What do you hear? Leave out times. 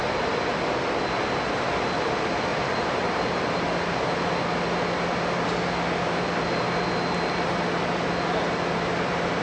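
Steady, loud rushing drone of machinery in a large railway maintenance shed.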